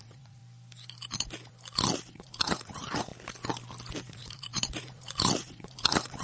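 Lay's potato chips crunching as they are bitten and chewed close to the microphone: a string of sharp, irregular crunches, the loudest about two seconds in and again about five and a half seconds in, over a steady low hum.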